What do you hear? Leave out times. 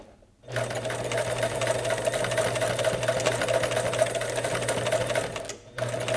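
Electric sewing machine stitching through nylon webbing and canvas.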